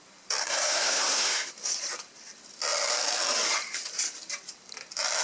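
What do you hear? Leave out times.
Kitchen knife slicing through a melamine foam sponge block on a wooden cutting board: a run of short scratchy strokes.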